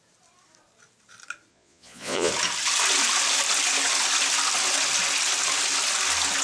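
Ifö Cera toilet flushing: a sudden rush of water starts about two seconds in and runs steadily, easing slightly near the end.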